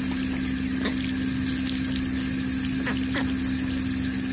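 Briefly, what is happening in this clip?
Domestic ducks giving short quacks now and then while feeding at a water tub, over a steady high hiss and a low hum.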